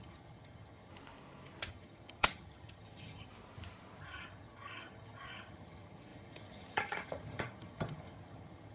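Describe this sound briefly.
K'nex plastic connectors and rods clicking as they are snapped together by hand: a few scattered sharp clicks.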